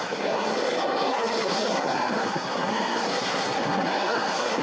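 Electric RC VTOL quadplane in fixed-wing cruise overhead, its forward propeller making a steady drone that swells slightly about a second in as it passes.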